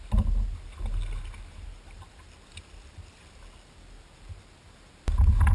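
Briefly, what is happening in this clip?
Sea kayak on open ocean.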